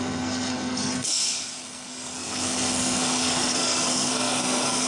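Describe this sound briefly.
TIG welder at work: a steady hissing rush over a constant low hum.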